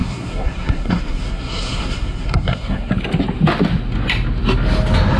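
Scattered sharp clicks and light knocks of hands handling cords at a wall power strip, the sharpest about two and a half seconds in, over a steady low hum.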